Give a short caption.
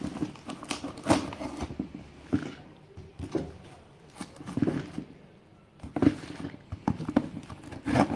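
Cardboard shipping box being opened with a utility knife: the blade slitting and scraping along plastic packing tape, with tape and cardboard rustling and knocking as the box is handled.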